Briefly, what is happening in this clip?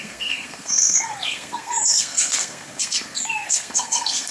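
Several songbirds calling: quick high chirps and twitters that come in clusters.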